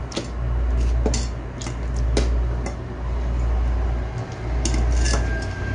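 A metal ladle clinking against a metal pot of gulab jamun in sugar syrup as they are stirred and basted: a few scattered sharp clinks over a steady low hum.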